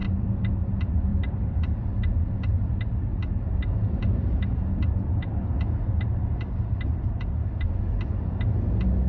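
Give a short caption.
A car driving on city roads.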